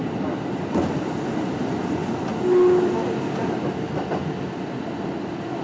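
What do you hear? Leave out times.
Kintetsu 1420 series electric train with a Mitsubishi GTO-VVVF inverter running.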